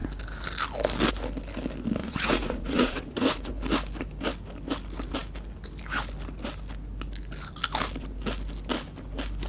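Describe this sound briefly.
Thin, crispy snack chips bitten and chewed close to the microphone.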